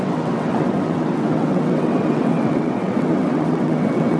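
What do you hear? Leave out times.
Hot steel rolling mill running: a loud, steady rumble of the rolling stand and roller table as a glowing slab is rolled, with a faint steady whine.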